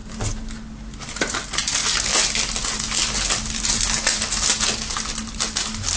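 Plastic shrink-wrap being peeled and torn off a CD jewel case: dense crinkling and crackling that gets much louder about one and a half seconds in.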